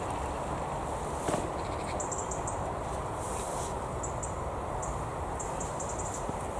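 Steady outdoor background noise with a low rumble, with short runs of quick high ticks and chirps a few times and one sharp click about a second in.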